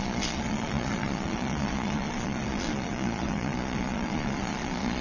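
Steady cabin noise inside a British Rail Class 150 diesel multiple unit on the move: the low drone of its underfloor diesel engine under the running rumble of wheels on the track.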